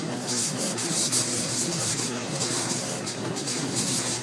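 Marker pen writing on a sheet of paper, quiet scratching strokes of handwriting, over a steady low hum.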